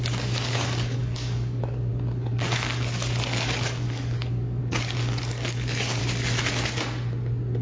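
Crinkling and crumpling of a plastic Pixy Stix candy bag and its paper straws as a hand puppet chews and shakes it. It comes in several long rustling bursts with short pauses between, over a steady low hum.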